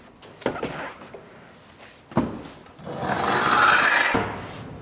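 A pickup truck seat being manhandled out of the cab: two short knocks as the seat frame bumps, then a scraping rub about three seconds in that lasts just over a second as the seat slides out.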